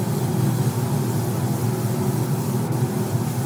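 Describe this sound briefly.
Compressed-air spray gun hissing steadily over a steady machine hum.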